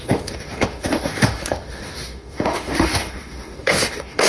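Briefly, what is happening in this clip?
A dog tearing apart a cardboard LEGO box and rustling the plastic bags of pieces.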